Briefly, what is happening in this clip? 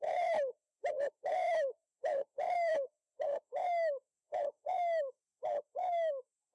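Spotted dove (tekukur) cooing, played as a recorded lure call: phrase after phrase of low, rolling coos, loud and distorted.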